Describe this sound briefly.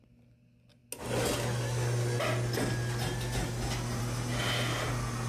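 Chamberlain HD220 garage door opener triggered by shorting its wall-button terminals.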